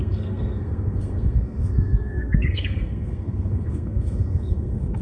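Outdoor hillside ambience: a steady low rumble of wind on the microphone, with a bird giving a short burst of chirps about halfway through and faint chirps elsewhere.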